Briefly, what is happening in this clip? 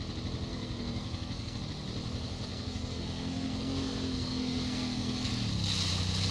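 Can-Am Maverick side-by-side's engine running as it drives toward the listener, growing steadily louder.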